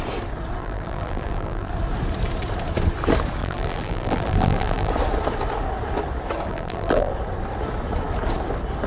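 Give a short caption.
Boardman hybrid e-bike riding over a bumpy grass and dirt track, heard from a handlebar-mounted camera: a steady low rumble.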